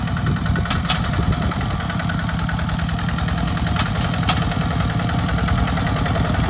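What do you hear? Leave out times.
Single-cylinder diesel engine of a two-wheel walking tractor running steadily under load while pulling a disc plough.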